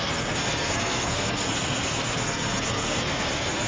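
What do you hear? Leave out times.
Steady road traffic noise in queued traffic at a junction: nearby vehicle engines idling and running, with a low engine hum underneath.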